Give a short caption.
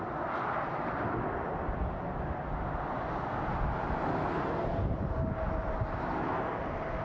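Motorway traffic passing: lorries, vans and cars driving by with a continuous tyre-and-engine roar that swells and eases as each vehicle goes past.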